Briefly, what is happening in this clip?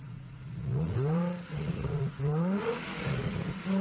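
2003 Nissan 350Z's 3.5-litre VQ35DE V6 on its stock exhaust.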